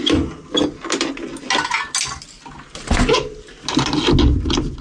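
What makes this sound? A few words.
furnace parts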